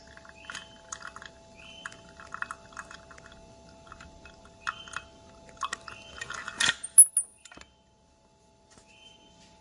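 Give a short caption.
Espresso running from the bottomless portafilter of a Flair manual lever espresso maker into a ceramic cup.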